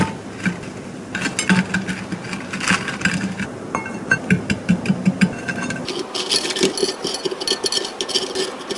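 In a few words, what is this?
deep frying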